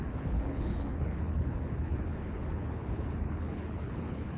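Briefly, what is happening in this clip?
Street ambience with a steady low rumble of city traffic.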